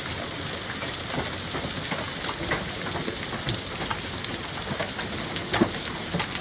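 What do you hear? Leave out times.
Heavy rain pouring steadily, with hailstones striking hard surfaces as sharp knocks scattered through it.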